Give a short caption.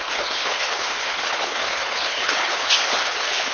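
Steady rain falling on a puddle and wet fallen maple leaves: an even hiss, with many single louder drop hits standing out all through.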